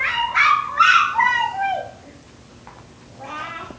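A toddler's high-pitched squeals: a run of several bending cries in the first two seconds, then a shorter one near the end.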